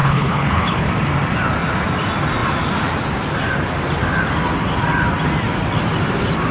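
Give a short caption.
Steady outdoor background noise with scattered short bird calls and chirps throughout.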